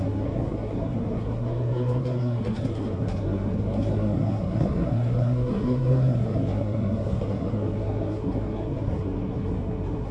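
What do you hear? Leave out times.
Diesel engine of a Mercedes-Benz O 530 Citaro city bus running under way.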